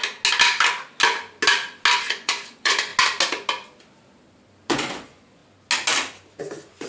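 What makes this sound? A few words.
spatula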